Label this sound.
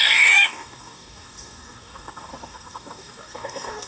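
chicken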